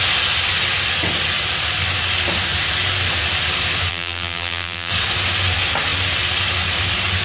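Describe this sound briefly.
Squash and eggplant sizzling steadily in a frying pan over a gas flame, an even hiss with a few faint ticks.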